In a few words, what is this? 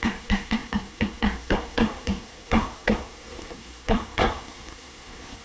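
hammer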